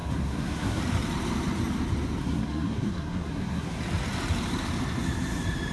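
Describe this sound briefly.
Irish Rail 22000-class InterCity diesel multiple unit arriving. Its rumble grows louder as it approaches.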